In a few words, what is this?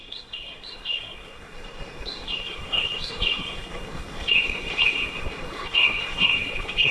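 bird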